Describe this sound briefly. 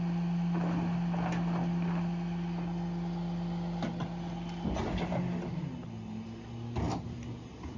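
Mack Granite garbage truck's diesel engine idling.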